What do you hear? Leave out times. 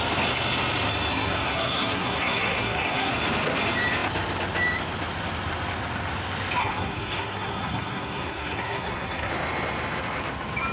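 Heavy diesel truck engine running steadily, from a Hino 500 dump truck and trailer.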